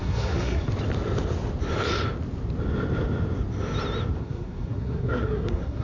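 A person breathing heavily and quickly close to the microphone, about one breath a second: a hunter keyed up by a deer close in front of him.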